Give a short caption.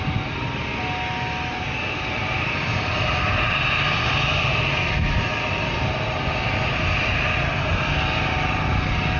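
Jet airliner's engines running at low thrust as it taxis on the runway.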